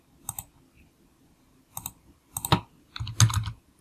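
Computer keyboard keystrokes typing a short number: a few separate clicks, then a quicker run of keystrokes with a low thump in the last second or so.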